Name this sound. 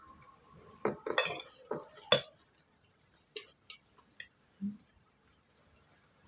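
cutlery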